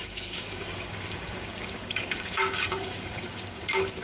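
Part-cooked rice being spooned onto chicken in a biryani handi: a soft steady sizzle from the pot, with two short clinks of the spoon against the pot, about halfway through and near the end.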